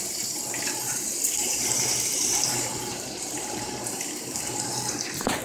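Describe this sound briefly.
Bacon sizzling and crackling on a hot electric griddle.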